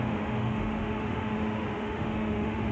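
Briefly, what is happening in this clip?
Steady low hum with hiss, a continuous background noise that does not change.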